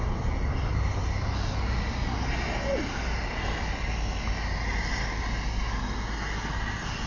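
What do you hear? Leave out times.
Steam cleaner wand with a brush head hissing as it jets steam onto car carpet and upholstery.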